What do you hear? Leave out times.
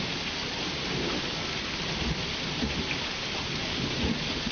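Steady rain falling.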